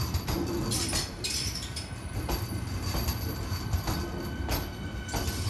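Vande Bharat Express electric multiple-unit train rolling past along the platform as it arrives: a steady low rumble of wheels on rail with irregular sharp wheel clacks.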